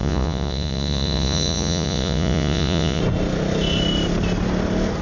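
KTM Duke 200's single-cylinder engine running at a steady highway cruise, with wind rushing over the microphone.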